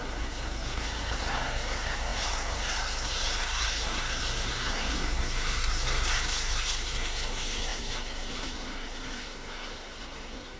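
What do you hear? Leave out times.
Eurocopter EC135 twin-turbine helicopter hovering low, with the steady rumble of its main rotor and turbines and a high whine over it.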